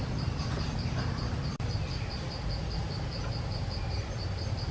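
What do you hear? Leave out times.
Insects trilling steadily in a high, rapidly pulsing tone over a constant low background rumble, with scattered faint chirps.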